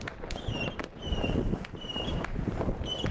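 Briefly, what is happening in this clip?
Fireworks.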